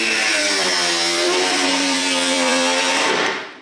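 Angle grinder with a cutting disc slicing relief cuts into a car's steel rear wheel-arch lip, so the sheet can be bent out to fit a body kit. The motor's whine sags in pitch as the disc bites, and the grinder stops and winds down about three and a half seconds in.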